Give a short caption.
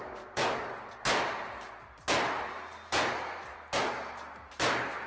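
Soft-faced hammer striking the sheet-steel hood of a 1940 Willys to knock a large dent back out.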